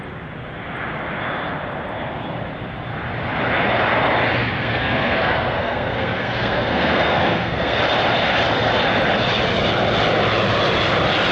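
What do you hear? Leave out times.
Airbus A400M Atlas military transport on final approach, its four turboprop engines with eight-bladed propellers running steadily.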